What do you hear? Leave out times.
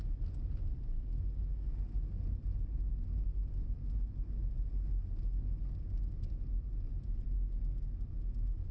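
Inside a car: the engine idles with a steady low hum.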